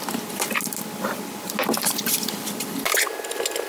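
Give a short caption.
Paper and cardstock pattern pieces being handled on a cutting mat: scattered rustles, slides and taps.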